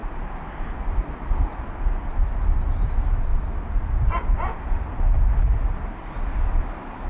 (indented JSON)
{
  "title": "Mountain blvd. Oakland",
  "date": "2010-03-16 04:24:00",
  "description": "Bear, Joey and Little Girl barking for who-knows-what reason. of course rooster Barney needs to be a part of it too",
  "latitude": "37.79",
  "longitude": "-122.18",
  "altitude": "99",
  "timezone": "US/Pacific"
}